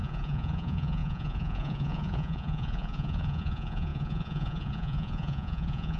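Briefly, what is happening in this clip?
Outrigger boat's engine running steadily under way, holding an even speed with no change in pitch.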